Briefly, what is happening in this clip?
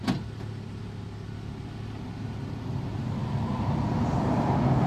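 A pickup truck's engine idles steadily.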